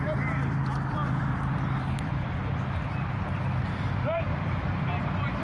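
Outdoor field ambience: steady background noise with a low hum, and a few short, distant shouts from players in the second half.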